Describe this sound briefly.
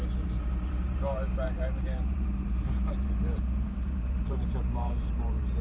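A crop sprayer's engine heard from inside its cab, a loud steady low drone as it drives across the field. Short snatches of a faint voice come and go over it.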